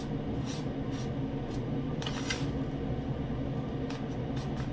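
Homemade breadcrumbs rustling and scraping in a plastic tub as an onion ring is pressed and turned in them, in short scratchy strokes, the strongest about halfway through. A steady low hum from the preheating air fryer runs underneath.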